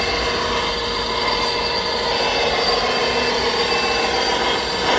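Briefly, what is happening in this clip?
Small electric motors and gearing of a radio-controlled construction model whining, their pitch rising and falling as they speed up and slow down.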